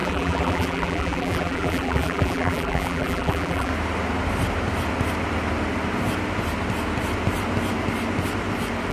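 Sharpened graphite pencil scratching on paper in quick, repeated short hatching strokes, over a steady low hum in the background.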